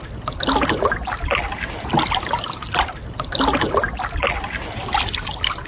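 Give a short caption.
A canoe paddle's carbon blade dipping into the water, with irregular small splashes and water dripping and trickling off the blade.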